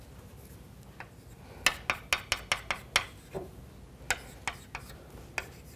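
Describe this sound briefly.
Chalk striking and scraping on a blackboard as lines of a diagram are drawn.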